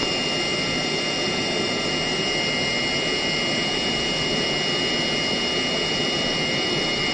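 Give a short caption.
Webasto Thermo Top C heater running in its warm-up cycle: its combustion air fan gives a steady rushing noise with a steady high whine, with no fuel being pumped yet.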